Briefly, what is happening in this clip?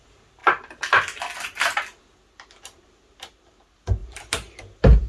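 Turret reloading press seating bullets in rifle cases: brass cases and bullets clicking and clattering as they are handled and set in the press.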